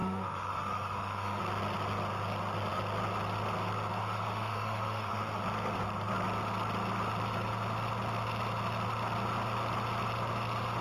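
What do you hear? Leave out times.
Car engine and road noise heard from inside a moving car.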